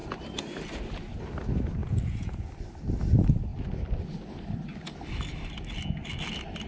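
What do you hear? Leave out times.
A Shimano Curado DC baitcasting reel being cranked in short spells as a lure is retrieved, a light whir that comes and goes. Under it runs a low wind rumble on the microphone.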